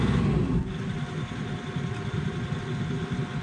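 Excavator's diesel engine idling, heard from inside the cab; its low drone drops and gets quieter about half a second in.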